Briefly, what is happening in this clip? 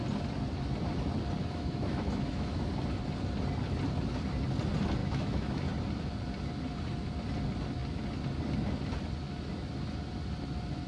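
Car driving at a steady pace, heard from inside the cabin: continuous engine and tyre road noise with a faint steady whine running through it.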